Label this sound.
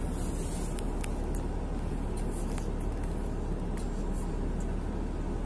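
road noise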